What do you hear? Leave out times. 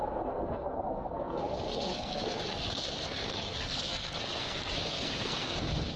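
Seawater rushing and splashing around a surfboard as it is paddled through the surf, with wind buffeting the camera's microphone.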